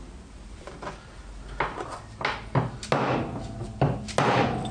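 A series of about seven or eight irregular hammer blows on a universal joint held in a steel bench vise, as its bearing cups and circlips are knocked into place. The later blows are the loudest, some with a brief metallic ring.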